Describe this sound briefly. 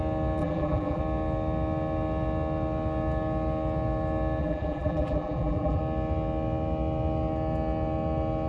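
Jet airliner's turbofan engine heard from inside the cabin during the climb after takeoff: a loud, steady roar with several steady humming tones held throughout.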